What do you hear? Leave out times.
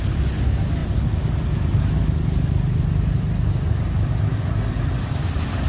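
A motor vehicle running steadily, with a continuous low rumble and no clear changes.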